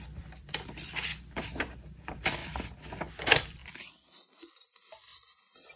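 Paper banknotes rustling and flicking as they are handled and counted, a string of short dry paper sounds. A faint low hum stops about four seconds in.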